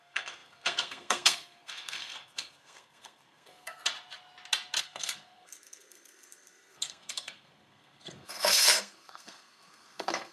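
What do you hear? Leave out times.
Workshop sounds of metal parts and tools being handled, with scattered clicks and knocks.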